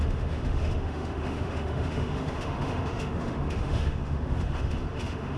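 Motorhome driving at road speed, heard from inside the cab: a steady low engine and road drone with small ticks and rattles over it.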